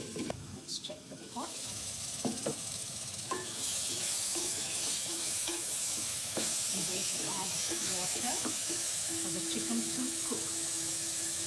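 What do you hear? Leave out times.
A wooden spatula stirs and scrapes chicken and masala frying in oil in a pot on a gas flame, with knocks against the pot and sizzling.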